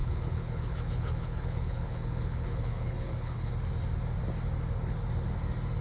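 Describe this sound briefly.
A steady low rumble, with a few faint ticks over it.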